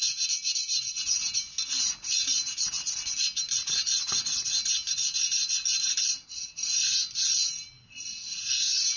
Sound effects > Objects / House appliances
Metal Objects – Scraping and Rubbing Sounds
This snippet features various metal objects being scraped and rubbed together, recorded with an older mobile phone. The lo-fi quality captures a raw, abrasive texture, with sounds reminiscent of a grater, followed by sharp, repetitive tic-tic-tic sounds as a metal rod strikes another object. Perfect for adding harsh, industrial details or irritating background noise to your projects.